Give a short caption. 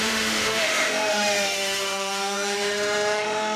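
Peugeot 306 Maxi rally car's four-cylinder engine revving hard on full throttle, its pitch climbing and dropping back again and again through gear changes and lifts for corners.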